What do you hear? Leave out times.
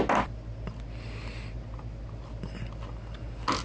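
Scattered light clicks and taps of plastic parts and a small screwdriver as an Xbox One power brick's casing and fan assembly are taken apart by hand.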